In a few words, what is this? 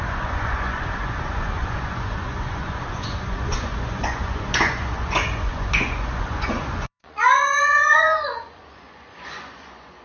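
cat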